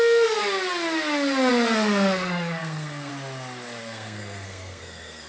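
Hydro Action water-filter vacuum cleaner's motor running with a loud, steady hum, then switched off about half a second in and spinning down, its whine falling steadily in pitch and fading. The hum comes from a worn motor bearing.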